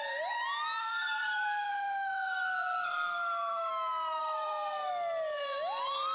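Fire engine sirens wailing as it responds. One siren rises sharply, slowly falls, and rises again about five seconds later, over a second siren tone that keeps falling slowly.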